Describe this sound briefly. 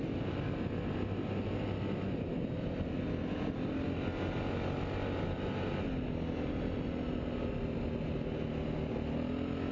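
Off-road vehicle engine running under way, with heavy wind rush over the microphone.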